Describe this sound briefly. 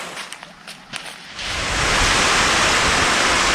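Stream rushing over rocks in small cascades.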